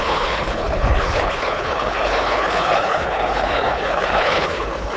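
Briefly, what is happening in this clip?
Handheld gas torch flame hissing steadily as it is held into the hole of a rocket log stove to light the leaves and embers inside.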